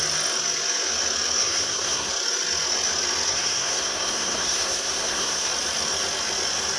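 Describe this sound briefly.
Milling machine cutting a metal plate with an end mill: a steady run of spindle and cutting noise with a high whine that doesn't change.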